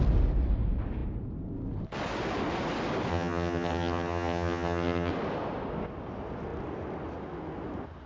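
A self-propelled howitzer firing: one heavy blast with a deep rumble that dies away over about two seconds. It cuts abruptly to a steady, loud rushing noise that drops in level twice toward the end.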